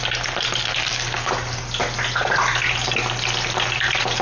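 Battered shrimp deep-frying in hot oil in a cast-iron pan: a faint, irregular crackling and popping.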